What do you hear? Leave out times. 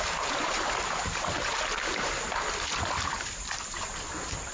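Shallow surf splashing and sloshing as a fishing net is dragged through the water toward the beach.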